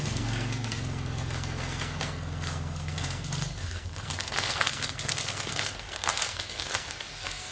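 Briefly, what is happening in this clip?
Thin clear plastic bag crinkling and rustling in a dense run of crackles as kittens crawl into it and paw at it.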